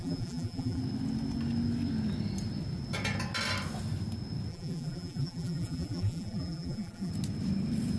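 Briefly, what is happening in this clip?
Kitchen scissors and metal tongs clicking against a plate as grilled meat is cut.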